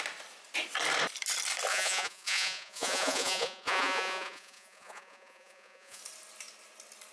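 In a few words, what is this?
metal parts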